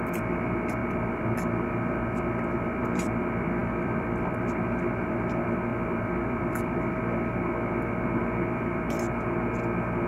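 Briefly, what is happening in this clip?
A steady electrical hum made of several unchanging tones, with faint scattered clicks.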